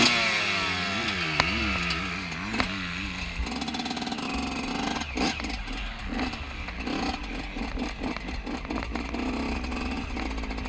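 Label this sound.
motorcycle engine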